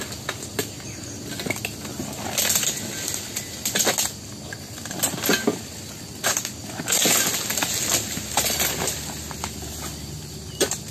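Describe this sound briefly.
Oil palm harvesting with a hooked sickle on a long pole (egrek): repeated sharp knocks and scrapes as the blade hacks at the fronds and fruit-bunch stalks.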